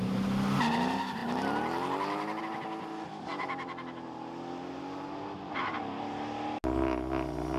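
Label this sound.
car engine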